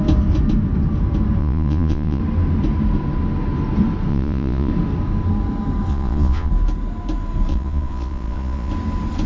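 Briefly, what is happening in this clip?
Budapest tram running along its line: a steady low rumble of wheels on rail with scattered clicks.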